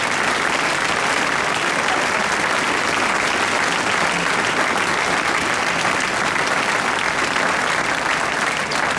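A theatre audience applauding steadily after a punchline, a dense, even patter of many hands clapping.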